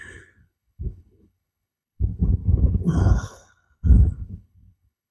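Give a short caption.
A man's sighs and heavy breaths of effort in about five separate short bursts, made while straining at fiddly work with his hands.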